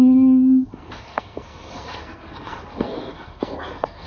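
A person humming one long, steady, low note that stops just under a second in. After it, faint rustling with one sharp click about one and a half seconds in.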